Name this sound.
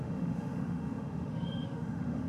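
subway train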